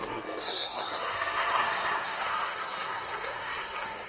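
Sounds of a basketball game in a large gym: a ball bouncing on the hardwood, voices of players and spectators, and a brief high squeak about half a second in.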